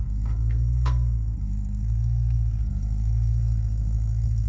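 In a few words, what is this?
car engine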